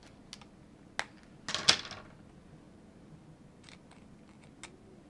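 Sharp clicks and snaps of small 3D-printed plastic parts being broken off a printed kit card and handled, with the loudest short clatter about two seconds in and fainter ticks near the end.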